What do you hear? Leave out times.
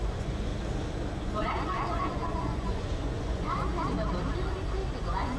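People talking in short bursts over a steady low outdoor rumble.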